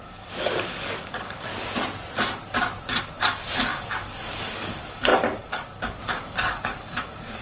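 Green 3D-printed plastic star knob being handled and turned down a threaded steel bolt: a quick, irregular run of short scrapes and clicks that starts about half a second in.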